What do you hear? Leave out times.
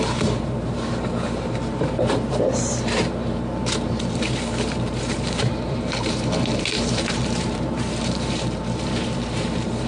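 Bubble wrap and a cardboard shipping box being handled as a paperback book is unpacked.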